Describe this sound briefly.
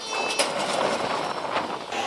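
Steady machinery noise from air-defence vehicles.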